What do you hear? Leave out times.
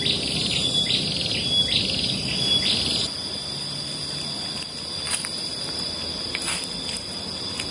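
Tropical woodland ambience: insects droning steadily at a high pitch.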